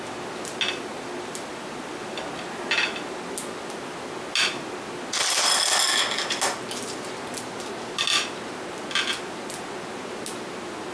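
Jelly beans clicking against a bowl and a glass tray as they are scooped up and set down by hand: scattered single clicks, with a longer rattle of beans about five and a half seconds in.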